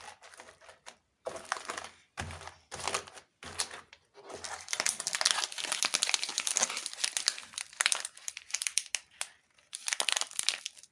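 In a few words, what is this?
plastic wrapper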